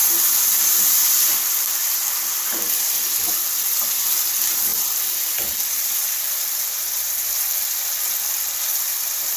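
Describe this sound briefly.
Ground beef sizzling in a cast-iron skillet as liquid sauce is stirred in with a wooden spatula.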